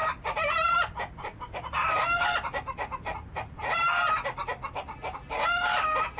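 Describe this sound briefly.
Chickens clucking and cackling.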